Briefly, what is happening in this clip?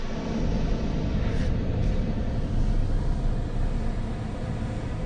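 A car heard from inside its cabin as it creeps slowly forward: a steady low rumble with a constant droning hum.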